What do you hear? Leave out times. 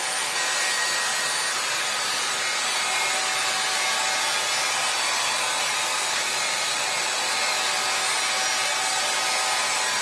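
Helen of Troy 1-1/2-inch hot-air styling brush running steadily, its fan blowing air while it is worked through a beard.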